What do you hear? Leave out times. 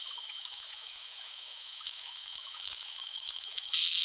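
Petrobond oil-bonded sand being crumbled and rubbed by gloved hands in a wooden moulding flask: short bursts of gritty hiss.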